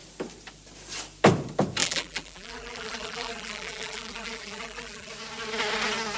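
Housefly buzzing, a wavering drone that sets in about two seconds in and grows louder. It follows a single loud thump about a second in.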